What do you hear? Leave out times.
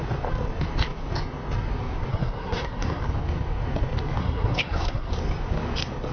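Close-up eating sounds of soft cream cake: chewing and lip smacks with irregular sharp clicks, over a steady low rumble.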